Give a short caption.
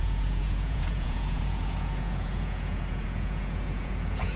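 Steady low rumble of a truck engine idling.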